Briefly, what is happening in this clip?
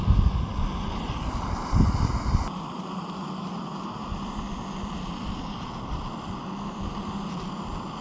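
Small gas-canister camping stove burning steadily under a saucepan of water, a continuous hiss.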